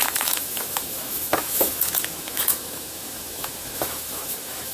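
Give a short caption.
Handling noise of Tunisian crocheting: soft rustling of cotton yarn and a plastic crochet hook in the hands.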